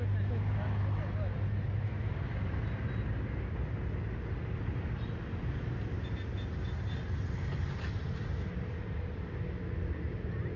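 A steady, low engine drone holding one even pitch, over a haze of outdoor background noise and voices.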